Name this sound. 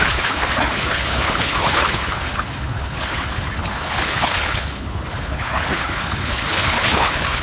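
waves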